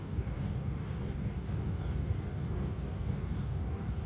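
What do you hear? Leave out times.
Boeing 777-300ER cabin noise: a steady, deep rumble of engines and airflow.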